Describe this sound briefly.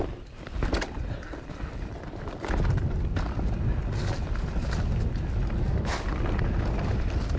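Enduro mountain bike riding down a trail: wind rumbling on the action camera's microphone, with tyre noise and the bike clattering over bumps in sharp knocks.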